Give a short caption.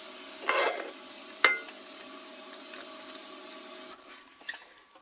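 A paper towel rustles briefly and a few sharp clicks follow as the microwave oven door is shut and its dial set.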